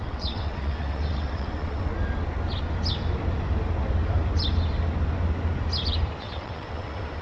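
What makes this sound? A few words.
bird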